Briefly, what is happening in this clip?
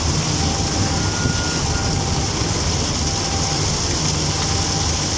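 Propeller wash from a moored ship's running propeller churning and rushing in the water against the hull and quay, over a steady low drone from the propeller and engine. The ship is turning its propeller while tied up alongside, in an engine test.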